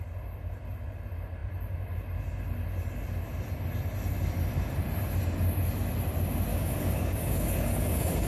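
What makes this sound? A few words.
freight train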